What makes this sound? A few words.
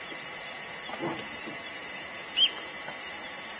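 hiss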